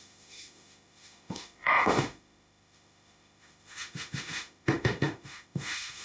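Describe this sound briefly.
Hands working shortcrust pastry around the rim of a metal pie tin, tearing off the excess dough.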